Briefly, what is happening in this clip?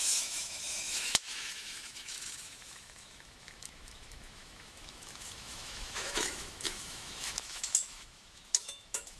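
Wood campfire crackling with scattered pops.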